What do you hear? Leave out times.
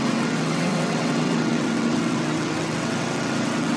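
Engine of a self-propelled hazelnut harvester running steadily as the machine is driven and manoeuvred.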